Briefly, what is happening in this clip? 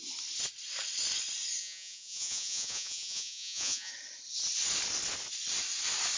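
Air hissing loudly out of a punctured car tire while a tire plug kit's T-handle tool is worked in the screw hole.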